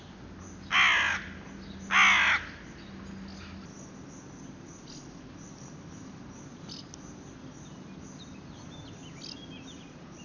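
Two loud, harsh bird calls about a second apart, over a steady high chirring of insects and a few faint chirps.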